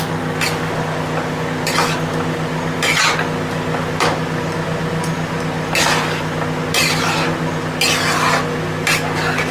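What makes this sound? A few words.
stirring spoon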